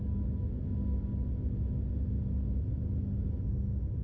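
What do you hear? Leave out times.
Steady, loud drone of an ATR 72 turboprop's engines and propellers heard inside the cabin on descent: a deep rumble under a steady propeller hum.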